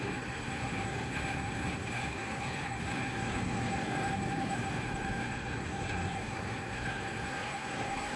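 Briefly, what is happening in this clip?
Brushless electric motor (Lumenier Skitzo 2204, 2500 kv) driving a three-blade propeller on an RC foam plane in flight, heard through an onboard camera.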